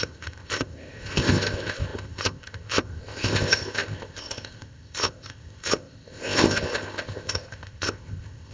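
Duracut 820 lawn mower's 159cc engine being pull-started four times, about every two and a half seconds. Each pull gives about a second of cranking and sputtering, and the engine fails to catch.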